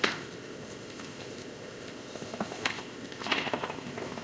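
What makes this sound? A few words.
pouring liquid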